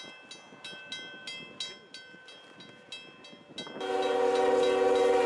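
A railroad crossing bell dinging about three times a second. Then, about three and a half seconds in, a Canadian National freight locomotive's multi-chime air horn sounds loudly, a chord of several notes held steady, over the rush of the train plowing through deep snow.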